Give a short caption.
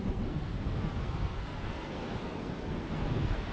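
Wind buffeting the microphone in gusts, over the steady wash of ocean surf breaking on the shore.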